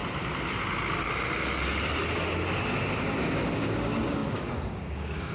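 Diesel engine of a large intercity coach running as it pulls away and passes close by, growing louder through the middle and easing off near the end.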